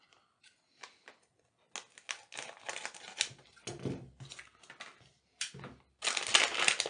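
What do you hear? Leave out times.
Plastic foil LEGO minifigure bag crinkling as it is handled and cut with scissors.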